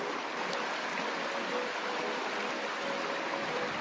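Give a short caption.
River current rushing over a shallow run: a steady, even water noise.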